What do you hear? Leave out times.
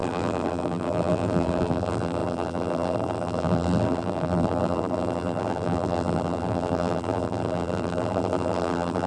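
Turbofan engines of landing jet airliners: a steady roar with a high whine held at an even pitch.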